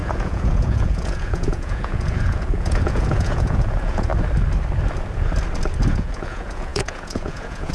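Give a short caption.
Fatbike riding fast down a dirt forest trail: wind buffeting the action camera's microphone over the rumble of the fat tyres, with scattered knocks and rattles from the bike over bumps.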